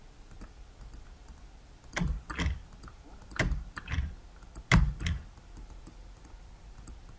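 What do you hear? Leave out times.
Computer mouse clicking: about ten sharp clicks, mostly in pairs, spread over the last two-thirds, with faint ticking between. Each click sets a point of a polygonal lasso selection.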